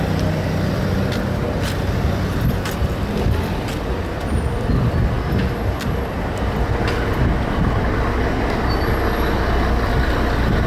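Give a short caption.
Busy city street traffic.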